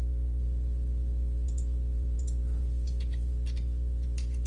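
Scattered sharp clicks of a computer mouse and keyboard as a dimension value is entered, over a steady low electrical hum.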